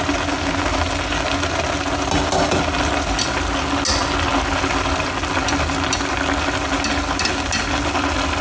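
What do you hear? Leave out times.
Fish and mustard-green soup simmering under a glass lid in a stainless steel pot, a steady watery bubbling.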